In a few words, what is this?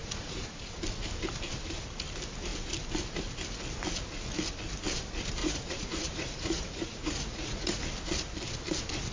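badger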